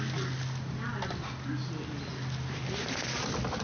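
Honda D15 four-cylinder engine idling with a steady low hum, heard from inside the car; the engine is skipping and down on power from a bad wiring harness. A few clicks come near the end.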